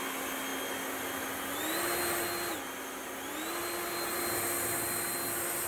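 Hart 40V cordless leaf blower with a brushless motor running: a steady motor whine over rushing air. It spins up at the start, rises in pitch about one and a half seconds in, drops back a second later, then rises again and holds.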